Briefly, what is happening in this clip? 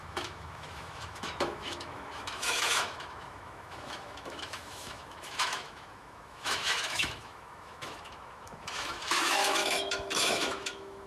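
Irregular scraping, rubbing and knocking of tools and materials being handled.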